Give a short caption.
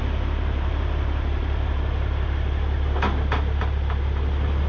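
A heavy semi tractor's diesel engine runs with a steady low rumble as the truck pulls away.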